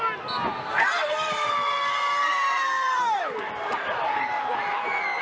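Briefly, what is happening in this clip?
Basketball game in an arena: crowd noise and shouting voices.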